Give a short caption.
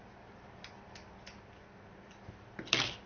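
Small scattered clicks of a hand screwdriver turning an M3x10 bolt into a 3D-printed plastic mount.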